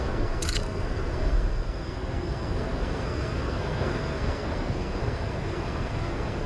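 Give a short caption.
Steady rushing noise of sea surf and wind buffeting the microphone.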